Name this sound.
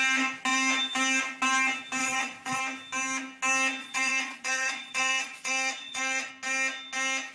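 fire alarm horn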